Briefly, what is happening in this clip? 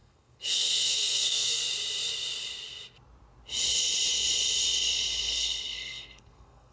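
A woman shushing.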